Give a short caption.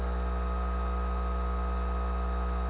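Steady, loud electrical hum of a Boeing 737-800 under power, heard in its aft cargo hold: a deep drone with several steady tones above it and a thin high whine.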